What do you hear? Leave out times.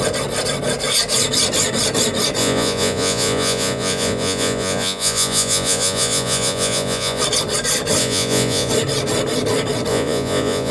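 Sharpening stone grinding the edge bevel of a steel knife blade: a continuous abrasive rasping of stone against steel.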